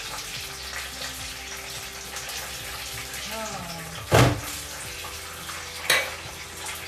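Kitchen work noise: a steady hiss throughout, with two loud knocks of cookware about four and six seconds in, the first the louder.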